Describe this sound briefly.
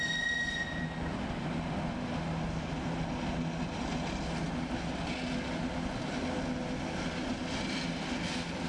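ChME3 diesel shunting locomotive's six-cylinder diesel engine running steadily as it hauls a freight train past.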